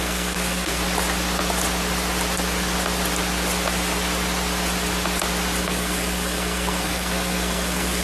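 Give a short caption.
Scattered small clicks and taps as the rear cabinet of a Panasonic Toughbook CF-19 is pressed onto the laptop's underside.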